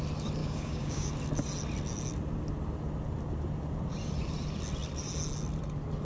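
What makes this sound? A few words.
fishing reel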